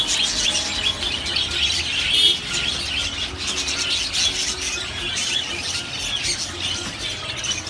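A crowd of caged budgerigars and finches chirping and chattering all at once, a dense, unbroken twitter with a louder burst about two and a half seconds in.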